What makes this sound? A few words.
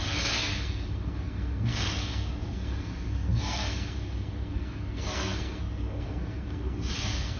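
breathing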